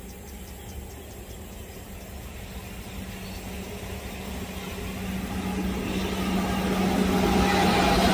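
Diesel train approaching and growing steadily louder: a low engine hum with a rising rumble and rush of noise as it draws near.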